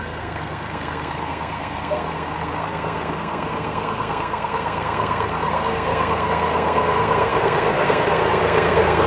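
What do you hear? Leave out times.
An old tractor engine running at a steady low speed.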